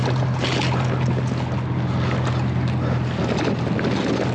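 Bicycles rolling over a rough field track, with dense crackling and rattling from tyres and frames. A steady low hum and some wind on the microphone run underneath.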